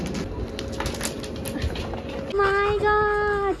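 Station and carriage noise with clicks, then from about halfway through a dog whining in long, high, drawn-out notes.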